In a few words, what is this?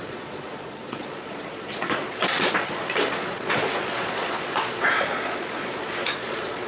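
rag rubbing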